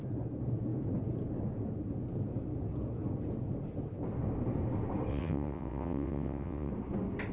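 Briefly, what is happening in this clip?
Narita Express electric train running: inside the carriage, a steady low rumble with wheel clicks over the rail joints.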